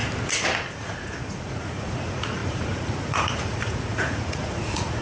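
Plastic 35mm film canisters being handled and one prised open, giving a few scattered sharp clicks.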